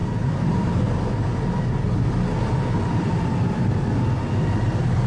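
Steady machinery drone: a low hum with a faint thin whine above it, unchanging throughout, in the room where a large plastic pipe is being slowly compressed in a testing machine.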